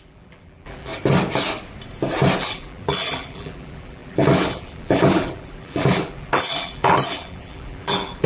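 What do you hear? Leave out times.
A cleaver slicing rehydrated shiitake mushrooms on a wooden cutting board.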